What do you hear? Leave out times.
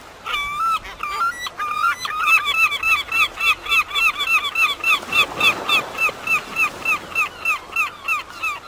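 Gulls calling.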